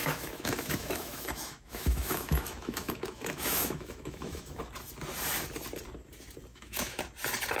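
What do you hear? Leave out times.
Drone packaging being handled by hand: irregular rubbing and scraping, with short runs of rapid clicks and a few light knocks.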